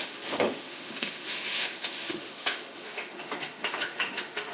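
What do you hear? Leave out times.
Steel engine hoist being handled and set up: repeated metal clanks and knocks of square steel tubing, pins and legs.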